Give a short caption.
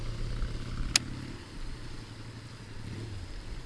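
Wind buffeting the microphone: an uneven, rumbling noise that rises and falls throughout. A few sharp clicks stand out above it.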